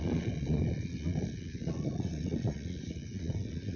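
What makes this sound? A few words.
steam locomotive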